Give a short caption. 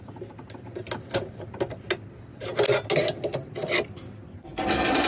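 Metal parts of a hand-built steel machine being taken apart by hand: an irregular run of clicks, knocks and clinks of metal on metal.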